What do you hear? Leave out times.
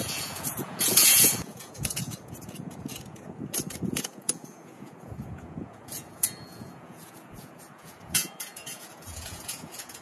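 Flat metal panels of a folding twig stove being handled and slotted together by gloved hands.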